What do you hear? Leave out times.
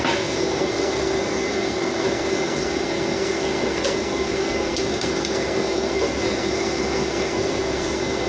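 KiHa 47 diesel railcar standing with its engine idling: a steady hum with a few faint clicks.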